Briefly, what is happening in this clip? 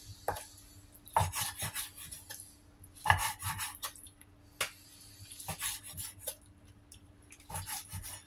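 Large kitchen knife cutting raw chicken thigh on a round wooden chopping block.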